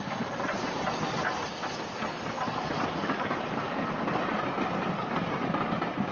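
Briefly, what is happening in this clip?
A steam-hauled passenger train approaches and passes close by, the locomotive and its coaches' wheels running on the rails.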